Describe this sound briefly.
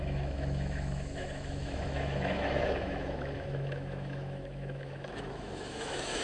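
A low, steady drone of held tones under sea and water noise.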